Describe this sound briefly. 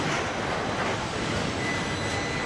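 Steady, dense machinery noise from a robotic car-body welding line, a rumble and hiss without a beat.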